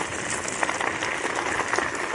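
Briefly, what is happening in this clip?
Wheels rolling over a gravel road: a steady crunching rush with scattered small clicks and rattles from the loose stones.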